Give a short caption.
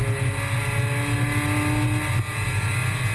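Kia Picanto race car's engine running hard under a steady, loud low drone.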